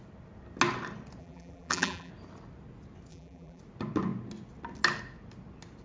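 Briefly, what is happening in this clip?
Oreo biscuits being snapped by hand and dropped into a clear blender jar.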